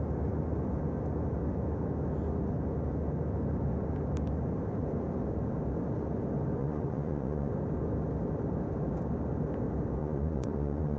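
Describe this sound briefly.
Steady cabin noise inside an airliner in flight: engines and rushing air blend into one dense roar.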